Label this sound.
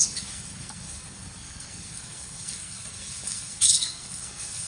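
animal call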